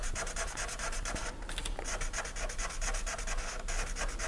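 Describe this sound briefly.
Black felt-tip marker scratching across paper in quick back-and-forth shading strokes, broken by a few brief pauses.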